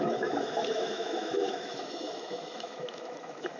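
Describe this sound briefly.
Scuba diver's regulator breathing heard underwater.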